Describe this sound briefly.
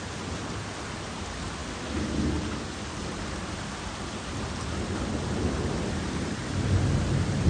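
Torrential rain hissing steadily.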